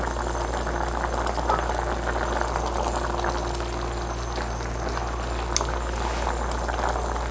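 Chicken and daikon stew simmering in a stainless steel pot: a steady fine bubbling of the broth, with a couple of faint clicks.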